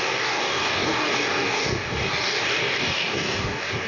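Turbine-powered radio-controlled scale Bell helicopter in flight: a steady high turbine whine made of several pitched lines over the rotor's rough rumble, easing off slightly near the end as it flies away.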